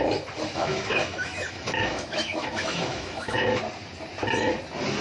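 Short pig calls from a nursing sow and her newborn piglets at the teats, grunts and higher squeals coming every second or so.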